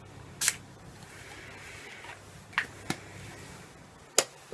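One short hissing spritz of Soap & Glory Sugar Crush body spray about half a second in, followed by a few light clicks from handling the bottle.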